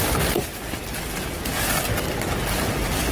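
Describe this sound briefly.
Irregular rustling.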